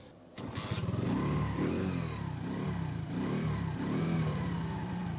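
TACTIC moped's small four-stroke single-cylinder engine starting suddenly about half a second in, then running with its revs rising and falling.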